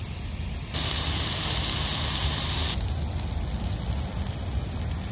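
Steaks sizzling on a Blackstone gas flat-top griddle: a steady hiss that gets louder for about two seconds, starting about half a second in, then drops back.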